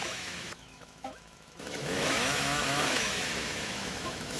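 Chainsaw engine starting about two seconds in after a short lull, then running with its pitch wavering up and down as it revs, growing louder and harsher near the end.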